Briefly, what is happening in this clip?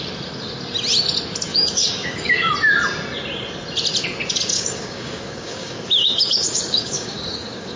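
Several songbirds singing, with quick high trills and repeated short phrases that sweep downward in pitch.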